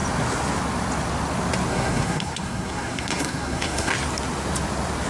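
A vehicle engine running with a steady low rumble. Several sharp clicks come about two and a half, three and a quarter and four seconds in, and a short steady tone sounds near the end.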